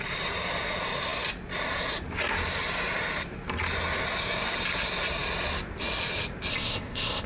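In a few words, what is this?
aerosol spray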